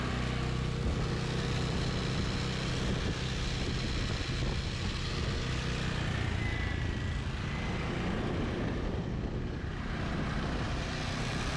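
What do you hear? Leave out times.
Small Honda scooter engine running steadily under way, mixed with the rush of air and road noise over the pole-mounted action camera's microphone; the rush thins briefly a few times.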